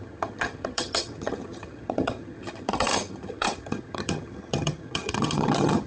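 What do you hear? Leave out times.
Hard plastic clicking, tapping and scraping as a 3D-printed top panel is fitted and pressed onto a printed speaker case.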